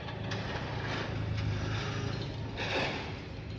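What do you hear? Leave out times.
Diesel engine of a tracked excavator running steadily as it picks up and loads scrap: a low, even hum with a few short swells of rushing noise over it.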